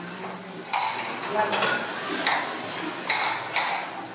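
Several light, sharp knocks and clicks of small wooden pieces and pencils being handled and set down on a wooden table.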